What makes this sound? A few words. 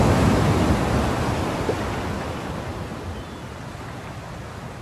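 ocean waves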